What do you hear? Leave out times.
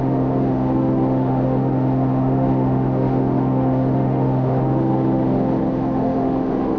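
Flying boat's piston engines droning steadily in cruising flight: a constant low hum with several steady tones.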